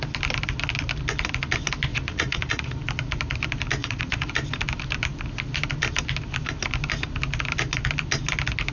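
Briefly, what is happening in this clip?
Continuous typing on a stock Fancy Tech 081, a 75% gasket-mounted mechanical keyboard with linear switches and an aluminum plate: a steady, uneven stream of key clacks, a little muted, over a low steady hum.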